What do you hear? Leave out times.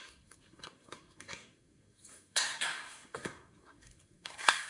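Small plastic toy containers being handled, opened and emptied.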